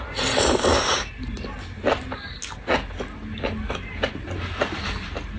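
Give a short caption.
Chewing a mouthful of enoki mushrooms close to the microphone.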